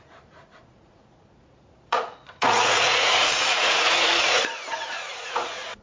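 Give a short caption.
Compound miter saw cutting through a 1x2 wood strip. A few knocks come as the wood is set in place.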